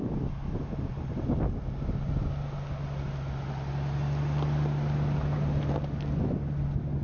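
Wind buffeting the microphone over the steady low running of a 1999 Jeep Cherokee XJ's 4.0-litre inline-six as it crawls past on a rocky trail; the engine hum drops out near the end.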